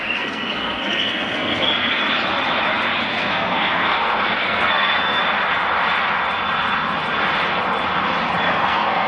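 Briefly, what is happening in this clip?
A Dassault Falcon 900EX's three Honeywell TFE731-60 turbofans spool up to takeoff thrust.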